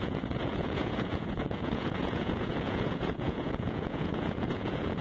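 Strong storm wind buffeting the microphone on a sailing yacht's deck, a steady loud rush of wind and sea.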